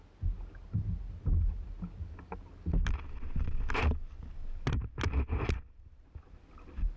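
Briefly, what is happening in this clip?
Irregular loud knocks and thumps on and around a plastic fishing kayak while a large jack crevalle is handled and lifted from the water alongside.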